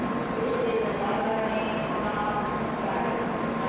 Shin-Kobe Station - Shinkansen platform
Waiting for the Shinkansen Hikari to Nagoya.
Recorded with Olympus DM-550.